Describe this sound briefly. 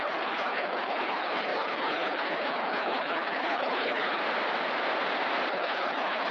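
Steady rushing of water, an even hiss without separate wave breaks or other distinct sounds.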